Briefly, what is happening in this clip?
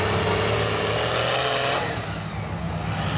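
Lifted mega truck's big engine running hard through a mud bog pit, revving under throttle.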